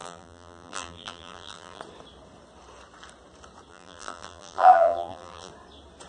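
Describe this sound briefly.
Chunky dark potting substrate being handled: pieces rustling and clattering as they are scooped from a plastic bowl and dropped and pressed into a small plastic pot around an orchid seedling. The sounds come irregularly.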